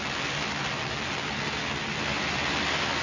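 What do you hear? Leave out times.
Heavy rain falling steadily on an umbrella held overhead.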